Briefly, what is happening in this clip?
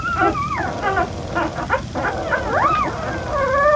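Newborn puppies squealing and whining while nursing: a run of high, wavering cries that rise and fall in pitch, one after another, with several overlapping at times.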